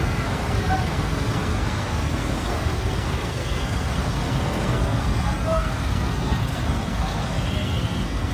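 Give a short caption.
Street ambience of slow, queued traffic: a steady low rumble of car engines, with scattered voices of people walking by.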